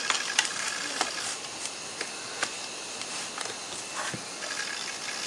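Dell Latitude C600 laptop booting Windows 2000: faint, irregular mechanical clicks and ticks over a steady low hiss, as its drives work through startup.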